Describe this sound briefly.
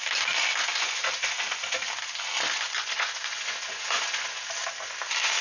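Food frying in hot oil in a pan: a steady sizzle with scattered clicks and scrapes of a cooking utensil.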